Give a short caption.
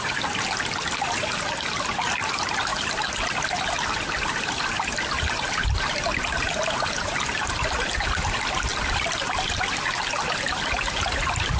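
Steady trickling of running water, heard as an even speckled hiss.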